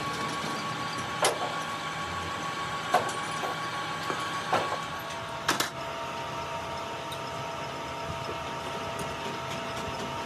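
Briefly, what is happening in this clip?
Crankshaft factory machinery running: a steady mechanical whine over a haze of noise.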